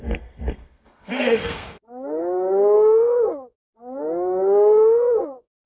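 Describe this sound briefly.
A run of animal calls.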